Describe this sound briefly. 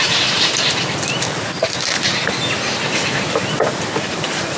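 Hands peeling the tough skin off a leather jacket fish with a cloth on a wet wooden board: soft rubbing and scattered small clicks.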